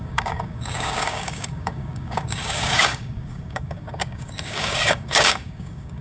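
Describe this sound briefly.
Tools and parts being handled.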